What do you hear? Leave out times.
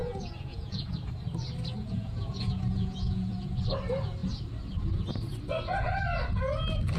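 A rabbit chewing watermelon, with faint clicking crunches, while birds call in the background.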